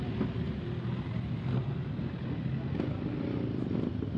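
Several motorcycle engines running together, loud and steady.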